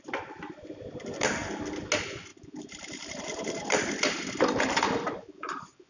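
Juki industrial lockstitch sewing machine running in two short bursts, with several sharp clicks among the stitching, as the folded ends of a waistband are sewn with back-stitching.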